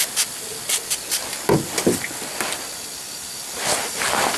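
Short hissing spurts of liquid gas leak detector squirted from a small squeeze bottle onto a pipe thread, with two light knocks of handling a little under two seconds in and a soft hiss near the end.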